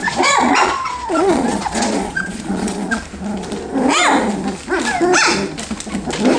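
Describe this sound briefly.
A litter of three-week-old standard goldendoodle puppies making a busy run of short, high yips, small barks and whimpers, with some play growling as they tussle.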